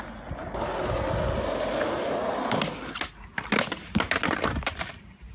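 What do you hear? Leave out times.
Skateboard wheels rolling on asphalt, broken by repeated sharp clacks of the board hitting the ground.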